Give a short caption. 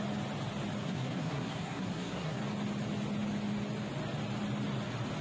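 An MTR M-train standing at the platform with its doors shut, giving off a steady low hum with no rise in pitch, over a continuous rushing noise. The train has not yet started to pull away.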